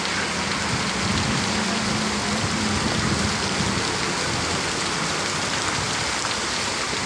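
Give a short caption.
Heavy rain pouring onto a paved street.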